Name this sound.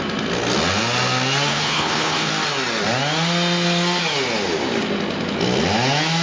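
chainsaw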